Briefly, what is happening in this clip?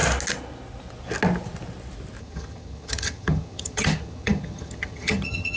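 Irregular sharp metal clicks and snips of pliers and side cutters working at a circuit board, about a dozen in all.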